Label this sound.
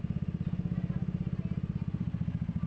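motorcycle exhaust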